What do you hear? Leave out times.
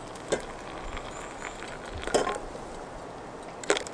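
Cups and a cracker packet being handled for a coffee-and-crackers breakfast.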